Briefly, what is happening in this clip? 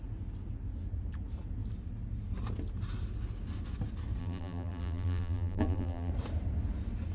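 Scattered scrapes and clicks of a styrofoam takeout clamshell being handled while food is eaten from it, over a steady low rumble in a car's cabin.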